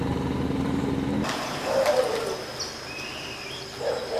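Outdoor ambience: a steady low hum for the first second and a half, then, after an abrupt change, quieter air with a few bird calls, a low falling call about two seconds in and a short rising chirp a second later.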